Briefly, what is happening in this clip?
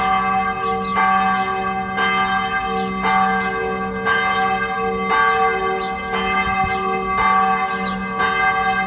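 Church bells pealing: several bells at different pitches struck over and over, their tones ringing on and overlapping.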